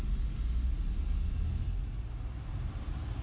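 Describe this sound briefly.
Car driving on city streets.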